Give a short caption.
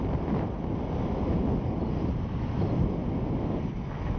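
Rushing wind buffeting the microphone of a skier's action camera during a fast run down a groomed piste, mixed with the skis' hiss and scrape on the snow.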